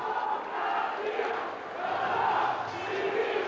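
A large street crowd chanting and shouting in swelling waves of voices, growing louder in the second half.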